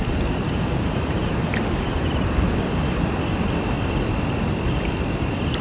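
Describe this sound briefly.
Crickets chirping steadily at night.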